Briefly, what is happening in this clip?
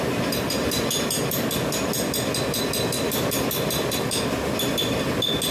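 Automatic dental-mask making machine running: a steady mechanical hum with a fast, regular clicking on top.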